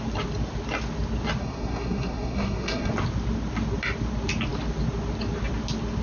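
Someone quietly chewing a mouthful of spinach salad, with scattered light clicks, one louder about four seconds in.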